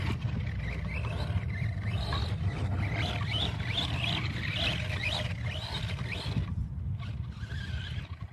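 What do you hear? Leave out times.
Stock brushless electric motor of a DHK Crosse RC monster truck on 2S whining in repeated bursts as it is throttled up and over a rough dirt hill.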